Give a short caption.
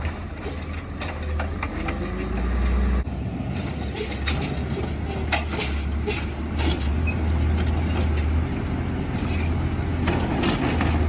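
Garbage truck's engine running low and steady.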